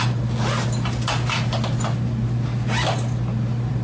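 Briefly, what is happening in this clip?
Clothes rustling as they are pulled on and handled, with scattered sharp clicks.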